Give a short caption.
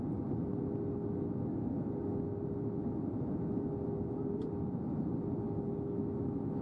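Steady in-flight cabin noise of an Airbus A320neo heard from a seat over the wing: a dense, even rush of airflow and engine noise from its Pratt & Whitney PW1127G geared turbofans, with a faint steady hum running through it.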